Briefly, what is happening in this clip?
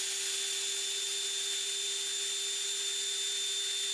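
Three-phase blower motor of a Milwaukee M12 Fuel vacuum, housing open, spinning up on high power.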